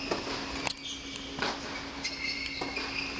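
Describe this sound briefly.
Tennis balls being struck and bouncing in an indoor tennis hall, a dozen irregular sharp knocks, with short high squeaks of shoes on the hard court and a steady low hum.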